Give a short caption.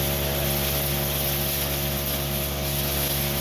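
Dodiya almond shelling machine running at a steady speed: an even mechanical hum made of several fixed tones, with no change in speed.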